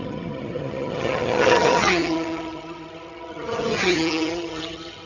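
Two superbike racing motorcycles passing flat out, one about two seconds in and the next about two seconds later. Each engine note falls sharply in pitch as it goes by, with a steady engine tone from other bikes on the course in between.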